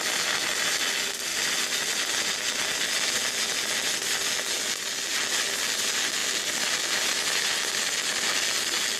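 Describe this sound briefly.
Stick-welding arc of a 3/32-inch 7018 low-hydrogen electrode dragged along a beveled steel joint, running steadily for the whole stretch.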